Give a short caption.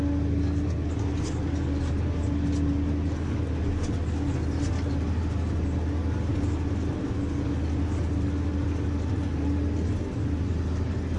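New Holland tractor engine running steadily while spreading fertiliser, heard from inside the cab as a constant low drone with a steady hum above it. Faint clicks and rattles come and go as the tractor crosses rough ground.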